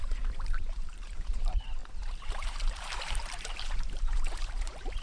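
Wind rumbling on the microphone: a loud, uneven low rumble that rises and falls throughout.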